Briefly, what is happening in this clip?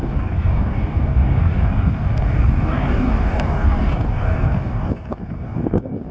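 Airliner engine noise.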